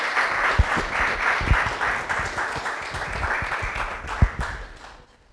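An audience applauding: dense clapping that fades out near the end, with a few low thumps among it.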